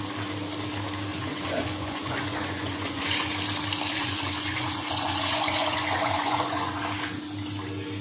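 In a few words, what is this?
pouring liquid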